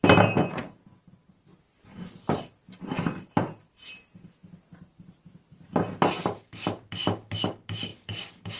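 A rusty double-bit axe head is set down on a wooden workbench with a sharp knock, then scrapes on the wood as it is handled. Near the end it is scrubbed with a hand wire brush in quick back-and-forth strokes, about nine strokes at roughly three a second, to strip the rust.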